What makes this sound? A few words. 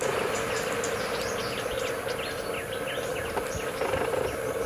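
pelicans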